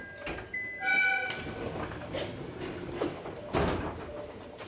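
Train running, heard from inside the cab: a short, pitched, horn-like tone about a second in, over a running rumble, and a heavy knock just before the four-second mark.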